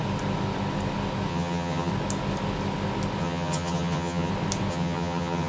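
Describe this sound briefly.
Steady machine hum with a constant tone.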